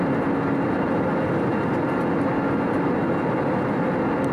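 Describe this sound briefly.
Steady in-flight cabin noise of an Airbus A320neo: an even roar of airflow and engines with a steady hum running through it.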